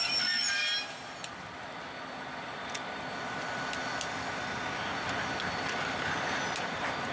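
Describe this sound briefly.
Several diesel-electric freight locomotives rolling slowly past, their engines running steadily, with scattered sharp clicks from the wheels over the rails.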